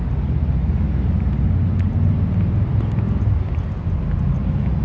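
Steady low outdoor rumble, with a few faint ticks about two and three seconds in.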